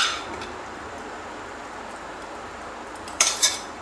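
A spatula scraping against a non-stick pan as cooked instant noodles are scooped out onto a plate: a short scrape just after the start, then two more near the end.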